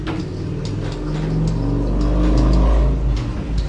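A passing motor vehicle: a low engine rumble that builds to its loudest around three seconds in, then drops away.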